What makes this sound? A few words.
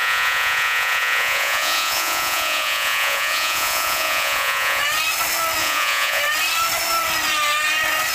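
power tool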